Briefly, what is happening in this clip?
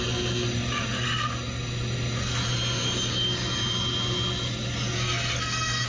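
Bandsaw running with a steady motor hum while its blade makes several short relief cuts into a wooden board. The cutting noise swells and eases a few times as each cut goes in and backs out.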